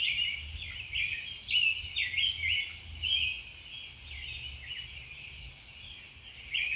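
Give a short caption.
Small birds chirping and twittering in quick clusters, on and off with short pauses, fairly quiet.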